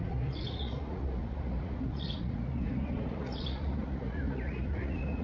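Bird chirping in short calls about every second and a half, with a few brief sliding whistles near the end, over a steady low rumble of background noise.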